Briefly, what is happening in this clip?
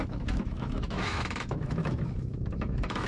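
Outrigger fishing boat's engine running at a steady drone, with scattered clicks and knocks from the catch and fishing line being handled on deck.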